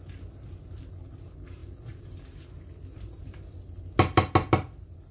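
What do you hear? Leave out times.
Chicken and vegetables sizzling in a nonstick frying pan while a spatula stirs them, with light scrapes and taps.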